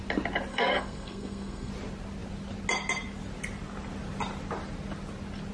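Metal fork and knife clinking and scraping against a ceramic plate: a few scattered clinks, the sharpest two about a half and two and a half seconds in, some with a short ring. A low steady hum runs underneath.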